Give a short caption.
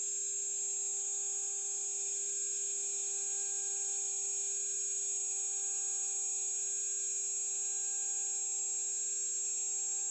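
Router spindle on a CNC machine, running at about 12,000 RPM while a 3 mm carbide endmill mills half-inch polycarbonate: a steady, high-pitched whine with a steady lower tone under it.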